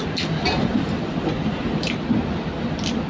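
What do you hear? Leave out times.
A child chewing a mouthful of Maggi instant noodles, with scattered small clicks of a fork against a steel plate.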